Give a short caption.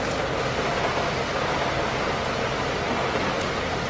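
Steady outdoor background noise, an even rush with a low hum underneath, with a few faint sharp clicks now and then.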